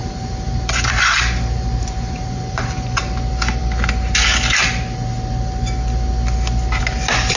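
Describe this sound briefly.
Kitchen handling sounds: scrapes and rubs with a few sharp clicks as cream cheese is scooped from its plastic tub into a ceramic bowl, over a steady low hum.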